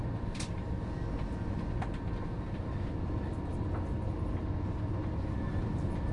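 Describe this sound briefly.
Cabin running noise of an Alstom Coradia Nordic (X61) electric commuter train cruising at a steady speed: an even rumble of wheels on rail with a constant pitched hum from the traction motors, and a few faint clicks.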